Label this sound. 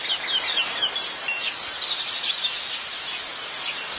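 wind chime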